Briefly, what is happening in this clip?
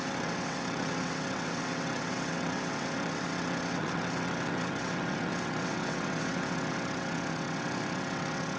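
Small gasoline engine of a pressure washer running steadily at a constant speed.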